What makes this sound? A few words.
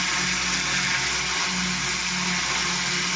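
drone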